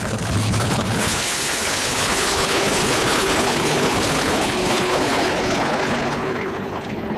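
Nitro-burning funny car engine at full throttle on a drag-strip launch. It builds to a loud, harsh full-power note within about a second, holds it for several seconds as the car runs down the track, then eases off near the end.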